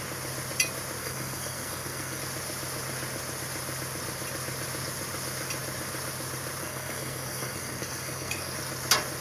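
Truck-mounted borehole drilling rig running steadily under a constant hiss and spatter from the borehole being flushed. A sharp metallic clank comes about half a second in, and a louder one near the end.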